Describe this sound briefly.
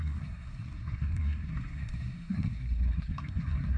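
Muffled underwater noise heard through a camera's waterproof housing.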